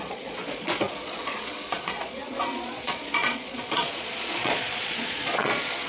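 Okra and whole tomatoes sizzling in ghee over a low flame under a steel plate used as a lid, with repeated sharp clicks of steel tongs gripping the plate's rim. Near the end the plate is lifted and the sizzling comes through louder.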